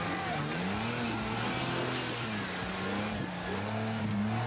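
Off-road 4x4 competition truck's engine revving up and down under load as it crawls up a steep rock-and-log step, its pitch rising and falling every second or so.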